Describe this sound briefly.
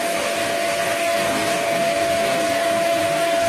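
A steady high-pitched electrical whine, one unchanging tone over a faint hiss, with no voice.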